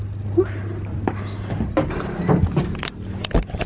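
A bungalow door being handled and opened: a string of sharp clicks and knocks through the second half, over a steady low hum that stops about two seconds in.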